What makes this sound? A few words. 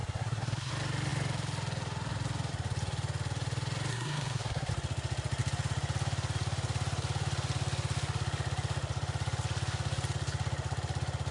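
motorcycle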